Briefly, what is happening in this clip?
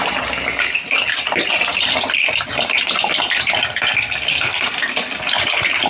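Snail meat sizzling in hot oil in a wok as it is added a little at a time: a continuous frying hiss full of small crackles and pops.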